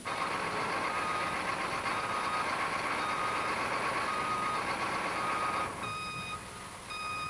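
Truck's reversing alarm beeping about once a second over steady vehicle running noise. The beeps are faint at first and come through plainly in the last second or two.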